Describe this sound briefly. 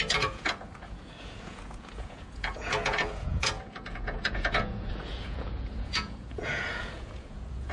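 Ratchet spanner clicking in short bursts as it is worked back and forth, winding the nut along a threaded rod to draw out the tight rear lower suspension bush.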